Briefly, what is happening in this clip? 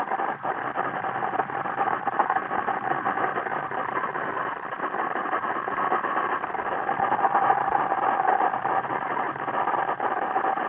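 Steady underwater noise: a continuous rushing hiss with a faint hum running through it and no separate events.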